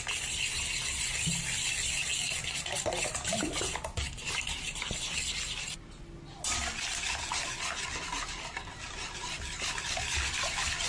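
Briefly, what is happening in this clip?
A few sharp knocks early on as an egg is cracked on a stainless steel mixing bowl.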